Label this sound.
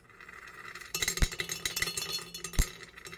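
magnetic stirrer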